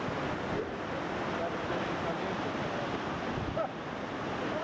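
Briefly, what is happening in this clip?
Water of the Marmore waterfall rushing steadily below the falls: a loud, even, unbroken hiss of falling and churning water.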